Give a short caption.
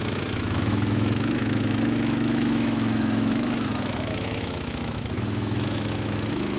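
ATV engine running as the quad climbs a rough dirt trail, its pitch rising and falling with the throttle, with a few knocks and clatter from the machine over rocks.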